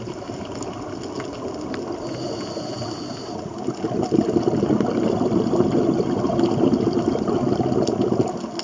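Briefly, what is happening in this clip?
Scuba diver breathing through a regulator underwater.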